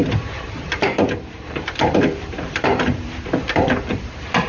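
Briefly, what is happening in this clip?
Irregular metallic clinks and knocks of hand tools as a torque wrench is set and its socket fitted onto a suspension lower control arm bolt, some strikes ringing briefly.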